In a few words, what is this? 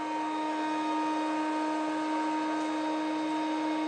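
popcorn maker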